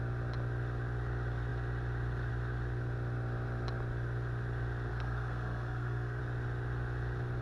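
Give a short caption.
Outboard motor on an inflatable boat running steadily under way, with a strong low drone.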